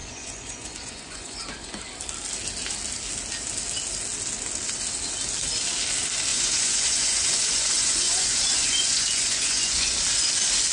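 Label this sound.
frying food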